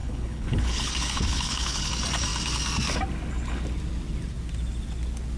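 Okuma Classic XT levelwind baitcasting reel buzzing for about two and a half seconds, then stopping abruptly, with a few low knocks on the aluminium boat.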